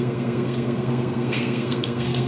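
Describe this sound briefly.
A steady low electrical hum, with a few short clicks and taps of cutlery and eating at the table.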